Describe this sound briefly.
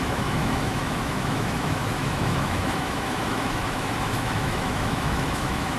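Steady monsoon rain, an even hiss with no let-up.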